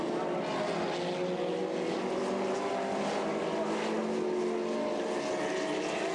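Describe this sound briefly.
A pack of Pro Stock race cars running laps on a dirt oval, several engines at once, their notes rising along the straights and falling as the drivers lift for the turns, over and over.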